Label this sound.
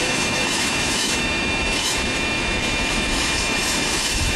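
camcorder noise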